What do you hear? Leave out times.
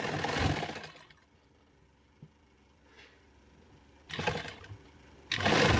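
Sewing machine stitching a seam through cotton fabric in several stop-start runs.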